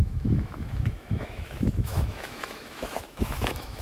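Footsteps of a person walking over dry, rocky forest ground, several uneven steps, louder in the first half and fainter toward the end.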